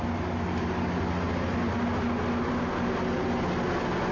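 A MARC commuter train's diesel locomotive passing close by, its engine running with a steady low hum over the noise of the wheels on the rails.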